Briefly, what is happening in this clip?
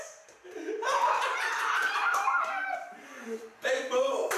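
A man and a boy shouting and cheering wordlessly in celebration.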